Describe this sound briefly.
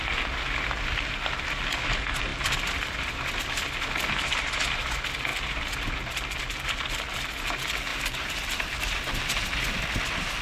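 Mountain bike tyres crunching and crackling steadily over a hard-pack dirt and gravel trail at riding speed, with wind rumbling on the microphone.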